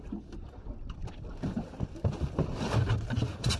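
Styrofoam cooler being handled close to the microphone: the lid scraping, squeaking and knocking against the box, busiest in the second half. Underneath are a steady low rumble from the small boat's engine and wind on the microphone.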